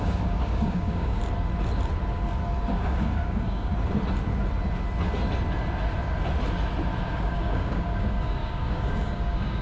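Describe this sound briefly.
Sangi Railway Hokusei Line narrow-gauge (762 mm) electric train running at speed, heard from inside the driver's cab. A steady low rumble, with the wheels clicking over rail joints at uneven intervals and a steady high hum.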